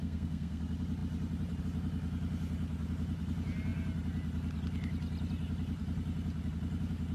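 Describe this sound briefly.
Wind buffeting the microphone: a steady low rumble that flutters rapidly.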